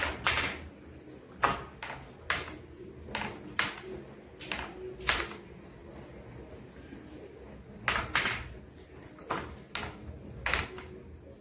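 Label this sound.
kinetic sculpture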